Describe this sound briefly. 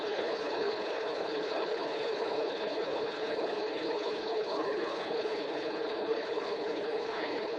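A steady, even hum from a household appliance running, with no change in pitch or level.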